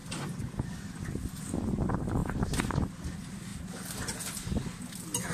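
Steady low rumble on board a small boat, with rustling and knocks from a wet fishing net and gear being handled, heaviest about one and a half to two and a half seconds in.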